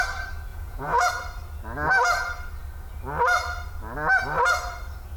Geese take off from the lake, Bredenbury, Herefordshire, UK - Geese
Two geese object strongly to my presence at this small lake. At the end they takeoff noisily calling back their anger.
Recorded with a MixPre 3 with 2 x Beyer Lavaliers + Rode NTG3.